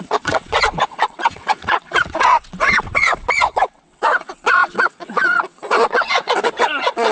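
Cornish Cross meat chickens squawking in alarm, a rapid string of loud calls with a brief lull about halfway through, as they are grabbed and lifted out of their pen.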